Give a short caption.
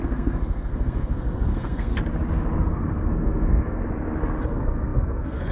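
Wind buffeting the microphone, a loud, uneven low rumble.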